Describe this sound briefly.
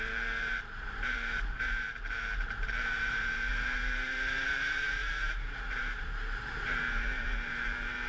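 KTM 125 EXC two-stroke enduro engine revving under way, its pitch climbing through each gear and dropping sharply at the shifts, several times over, with brief throttle lifts in between.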